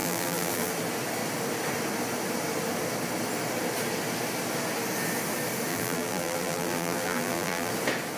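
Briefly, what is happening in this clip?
Pade CNC wood machining center running and cutting solid wood: a steady machine noise with a steady hum.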